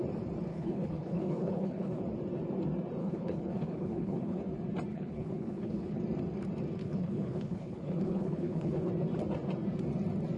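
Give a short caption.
10¼-inch gauge miniature railway train running along the track, heard from the wagon: a steady rumble of the wheels and running gear, with sharp clicks here and there as the wheels cross rail joints and points.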